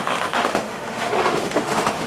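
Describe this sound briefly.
Packaging rustling and crinkling as a new electric countertop grill is handled and pulled out of its box.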